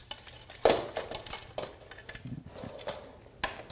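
Metal tubes of a collapsible reflector panel frame knocking and clicking as the frame is handled and its clamps are snapped on, with the loudest knock about a second in.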